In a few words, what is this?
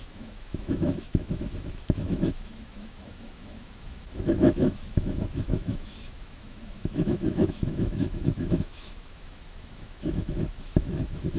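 stylus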